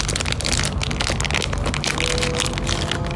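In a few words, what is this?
plastic bag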